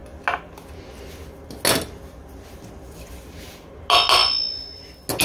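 Metal tool knocking and clinking against the hub of a Xiaomi M365 scooter wheel: four sharp metallic knocks, the third a quick double strike that rings briefly.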